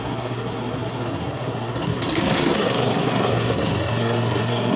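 Newly installed small Loncin engine of a mini skid steer running just after starting. About two seconds in there is a short burst of noise, and after it the engine runs a little louder and steadier.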